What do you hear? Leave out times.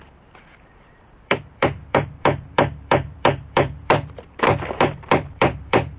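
Hammer driving a nail into a wooden plank laid over pallets.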